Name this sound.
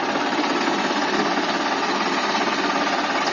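tractor engine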